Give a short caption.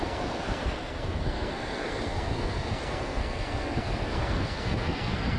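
Small waves breaking and washing over a shallow shore, with wind buffeting the microphone in a steady low rumble.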